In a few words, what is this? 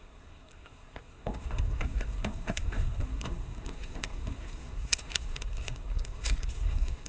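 paintbrush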